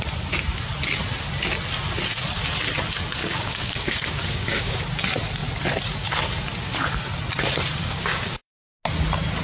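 Irregular crackling and snapping of dry leaves and twigs over a low steady rumble. The sound cuts out completely for about half a second near the end.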